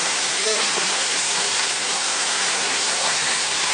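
Shallow forest stream rushing and splashing over rocks, a steady even sound of running water.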